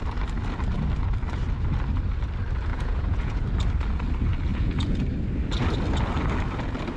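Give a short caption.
Mountain bike riding fast down a dirt trail: heavy wind buffeting on the microphone over tyres rumbling on the ground, with frequent short knocks and rattles from the bike.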